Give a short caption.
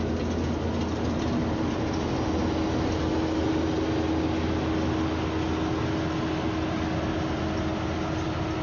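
Kubota SVL75-2 compact track loader's four-cylinder diesel engine running steadily under load as the machine drags a gauge-wheeled grading attachment through the gravel road surface.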